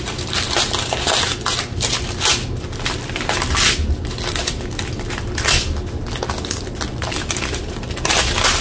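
Strip of small sealed plastic bags of diamond-painting drills being unfolded and handled, the plastic crinkling in irregular bursts.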